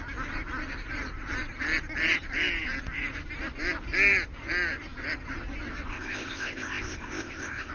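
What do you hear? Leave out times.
A large flock of domestic ducks quacking together in a dense, continuous chatter.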